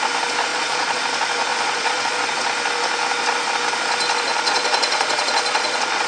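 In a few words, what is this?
lathe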